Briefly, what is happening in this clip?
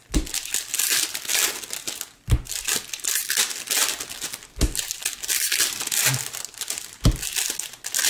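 Foil trading-card packs crinkling and tearing as hands open and handle them.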